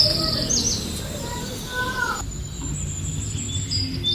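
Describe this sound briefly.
Small birds chirping and trilling over a low steady background hum.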